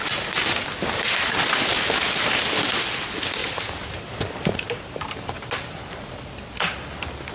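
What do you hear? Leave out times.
Footsteps and rustling on a forest floor of pine needles and twigs.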